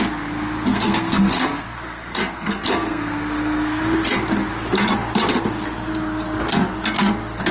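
Hitachi ZX48U mini excavator's diesel engine running steadily under hydraulic load while the bucket digs into soil. Frequent irregular clanks and knocks come from the bucket and arm as they work.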